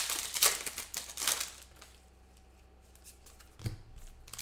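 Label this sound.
wrapper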